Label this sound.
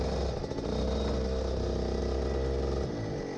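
go-kart engine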